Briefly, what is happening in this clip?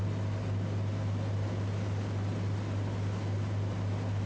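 Tour boat's engine running steadily, a loud, even low drone heard on board as the boat moves along the shore.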